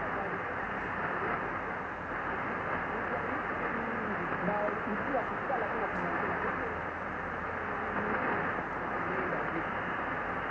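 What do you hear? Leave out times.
Weak shortwave AM broadcast of Radio Congo on 6115 kHz, heard through a Kenwood TS-2000 receiver: a faint voice buried in steady static. The audio stops sharply at about 3 kHz, the receiver's AM filter.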